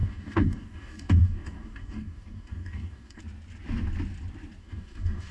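Sharp knocks and thumps against the small fishing boat as a halibut is hauled over the side. The two loudest come close together about half a second and a second in, with softer ones later, over a steady low rumble of wind and water.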